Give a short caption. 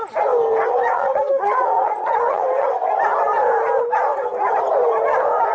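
Several hounds baying and howling without pause, their long wavering cries overlapping, as they hold a cornered big cat at bay.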